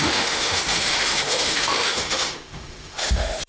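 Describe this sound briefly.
Belongings being handled and moved: rustling, scraping and irregular light knocks and clicks.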